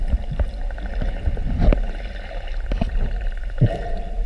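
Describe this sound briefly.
Underwater recording: a steady rush of water with a low rumble and a faint droning hum, broken by a few gurgling bubble bursts.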